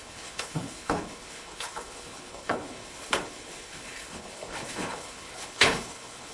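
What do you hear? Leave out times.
Scattered knocks and bumps of a wooden sewing cabinet being handled as it is turned right side up.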